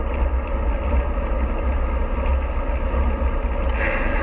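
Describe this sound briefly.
A vehicle running steadily: a deep, continuous rumble under a hiss of travel noise.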